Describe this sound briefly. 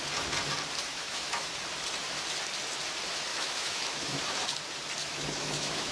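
Heavy thunderstorm rain pouring steadily.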